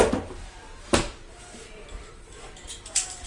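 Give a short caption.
Hands handling a metal card tin and the pack box resting on it: a scattering of sudden knocks and taps.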